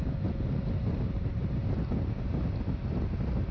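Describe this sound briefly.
Wind rushing over a helmet-mounted microphone on a motorcycle at motorway speed, loud and steady, with a low rumble of the bike and road underneath.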